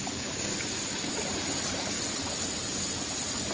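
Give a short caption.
Steady rushing of waterfall water pouring over rocks into a pool.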